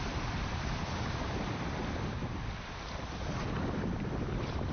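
Water rushing and splashing under a tube raft sliding down an enclosed water-slide tube, loud and steady, with wind buffeting the action camera's microphone. Just before four seconds in the sound changes as the raft comes out of the tube into splashing water.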